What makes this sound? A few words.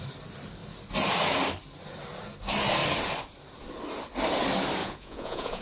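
carpet rake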